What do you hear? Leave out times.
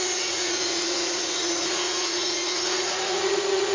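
Table saw running and cutting a rebate along the edge of a wooden cladding board, its steady motor tone sagging slightly under the load of the cut.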